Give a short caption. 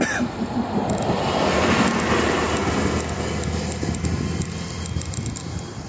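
Continuous street noise heard while riding a bicycle: wind and road rumble with passing traffic.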